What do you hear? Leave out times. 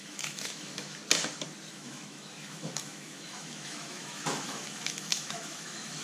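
Cooked crab shell being snipped with kitchen scissors and cracked apart by hand.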